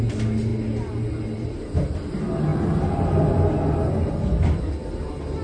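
Spaceship Earth's Omnimover ride vehicle rumbling steadily along its track, under the ride's soundtrack of sustained low tones.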